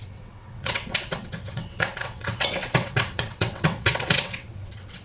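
Paper sachet of salad-dressing powder crinkling and being tapped over a salad dish: a quick run of small dry clicks starting about half a second in and lasting some four seconds.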